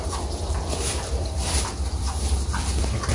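Grey Mangalița pig rooting and grunting, a few short grunts with the loudest near the end.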